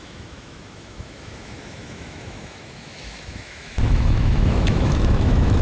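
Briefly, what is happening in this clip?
Ocean surf washing over a rocky shore as an even hiss.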